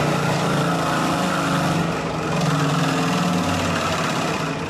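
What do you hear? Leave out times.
Large prize wheel spinning, its pointer ticking rapidly over the pegs in a fast, dense run. The sound starts abruptly as the wheel is spun and slowly fades as the wheel loses speed.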